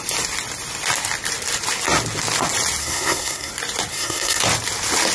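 Aluminium foil crinkling and crackling as hands unwrap a foil-wrapped knife, in an irregular run of sharp crackles, the loudest about one and a half seconds in.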